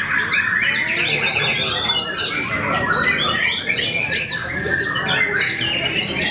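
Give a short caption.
Young white-rumped shama singing a fast, unbroken stream of varied chirps, trills and whistles.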